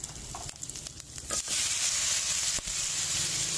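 Pork frying in a metal wok over a wood fire: a sizzle with a few sharp clicks in the first second and a half, then the sizzle turns suddenly much louder and hissier and stays so.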